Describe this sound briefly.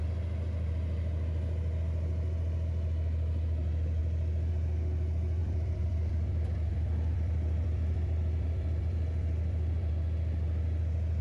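Komatsu bulldozer's diesel engine running steadily.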